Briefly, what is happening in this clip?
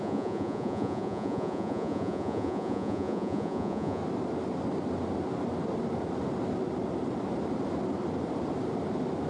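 KTX-Eum electric train running along the station tracks: a steady rumble of wheels on rail.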